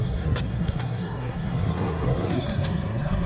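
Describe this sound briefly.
Hand tools and bolts clicking and knocking against metal as the mounting of a truck's A/C compressor is worked on, over a steady low mechanical rumble.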